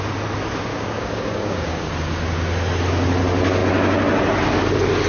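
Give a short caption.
Road traffic passing.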